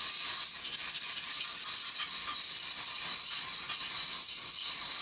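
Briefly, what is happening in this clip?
Compressed-air blow gun blasting air through the passages of a Honda VT750DC carburetor bank to blow them out and check they are clear.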